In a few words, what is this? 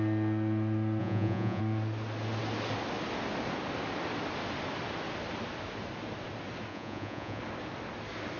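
foghorn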